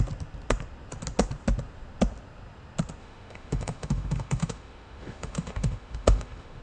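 Typing on a computer keyboard: irregular keystrokes in uneven runs with short pauses, starting just under half a second in.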